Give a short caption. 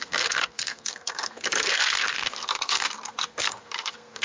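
Small glass and plastic skincare bottles clinking and clattering against each other as they are lifted out of a drawer and set down: a rapid, irregular run of clicks and knocks.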